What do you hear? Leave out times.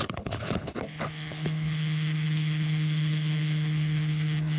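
A few sharp clicks and knocks.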